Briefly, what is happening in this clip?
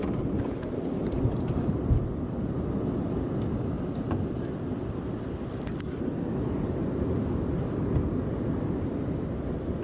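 Steady rushing noise of river current and wind around the boat, with a few light knocks from gear being handled.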